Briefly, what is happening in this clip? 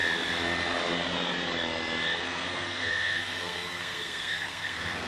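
Electric motors and propellers of a small hobby tricopter whining at high speed as it flies low carrying a toy figure as a load.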